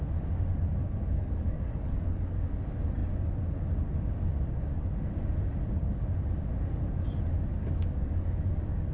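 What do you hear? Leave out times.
Inside a Volvo FH truck cab at highway speed: the diesel engine and tyres make a steady, loud low drone and rumble.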